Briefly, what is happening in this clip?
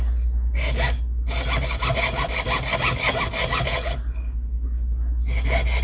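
Jeweler's saw blade cutting through copper sheet in fast, even back-and-forth strokes, with several short pauses, as the excess metal is trimmed from a die-struck ring blank.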